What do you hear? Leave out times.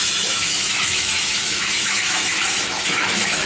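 Milk pouring from a carton into a plastic blender jar, a steady splashing stream.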